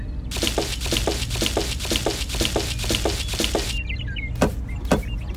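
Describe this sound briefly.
Clicks and light knocks of small plastic toy watermelons being picked from among artificial leaves and set down.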